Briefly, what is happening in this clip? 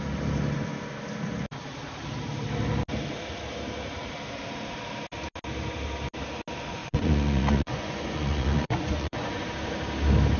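Fishing boat's inboard engine running steadily under a constant rushing noise of wind and sea, with a low hum that swells and eases now and then.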